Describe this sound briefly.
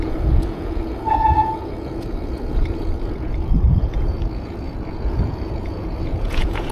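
Wind buffeting the microphone and tyre noise from a Redline BMX bike being ridden on pavement, with a steady hum underneath.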